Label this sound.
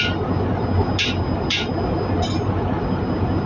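hammer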